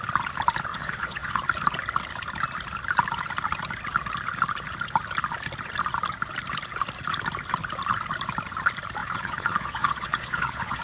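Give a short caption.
Shallow stream trickling steadily over rocks and stones.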